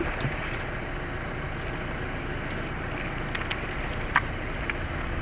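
Outdoor wind noise and small waves lapping at the shoreline, steady throughout, with a few faint clicks a little past the middle.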